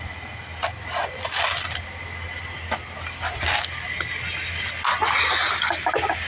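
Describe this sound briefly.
Footsteps and rustling through dry grass and leaves, in irregular bursts of short crackles and scrapes.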